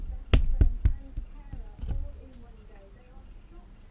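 Hand knocking on an empty steel propane bottle: three hollow knocks about a quarter second apart in the first second, then a softer thump about two seconds in.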